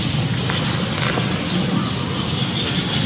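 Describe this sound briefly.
Insects chirping.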